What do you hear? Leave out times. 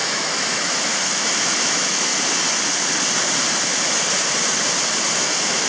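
Waterfall cascading over rock ledges: a steady, loud rush of white water.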